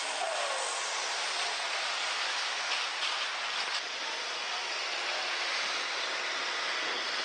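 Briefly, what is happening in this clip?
Farm-stock diesel tractor idling while hooked to the pulling sled, with a low engine hum under a loud, steady rushing noise.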